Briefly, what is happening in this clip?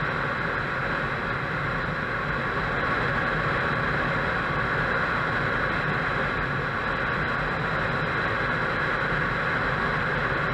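Wind rush and engine noise of a Honda motorcycle on the road.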